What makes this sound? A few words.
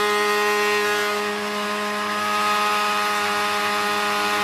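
blender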